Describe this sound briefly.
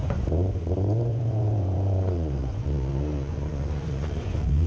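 BMW E30's engine idling.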